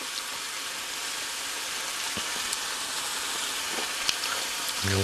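Food sizzling in a hot pan on a portable gas stove: a steady frying hiss, with a few light clicks.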